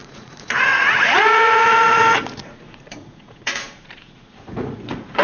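A screw squeals as it is forced with a Phillips screwdriver in the metal chassis of an 8-track player. It gives one pitched squeal that rises and then holds for about a second before cutting off, followed by a few light clicks and a sharper click near the end.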